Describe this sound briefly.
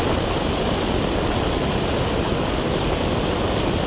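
Steady, loud rush of wind buffeting an action camera's microphone in flight high above the ground, with no breaks or changes.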